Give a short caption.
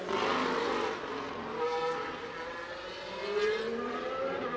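2023 Formula 1 cars, with turbocharged 1.6-litre V6 hybrid engines, passing at speed one after another.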